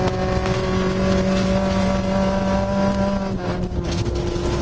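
Rally car engine at high, steady revs, heard from inside the cabin over the rush of tyres on gravel. Its pitch drops a little about three and a half seconds in.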